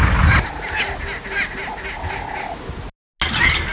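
A faint bird call: a quick run of short, evenly spaced notes, about six a second, after a low rumble at the start. The sound cuts out briefly about three seconds in.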